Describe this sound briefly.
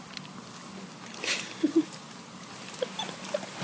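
Small Pomeranian sniffing and licking at close range: faint wet clicks and snuffles.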